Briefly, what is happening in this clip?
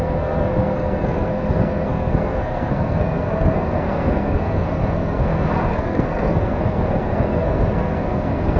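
Honda Forza 300 scooter's single-cylinder engine running steadily at cruising speed, under wind rush on the microphone, with a steady whine held near one pitch.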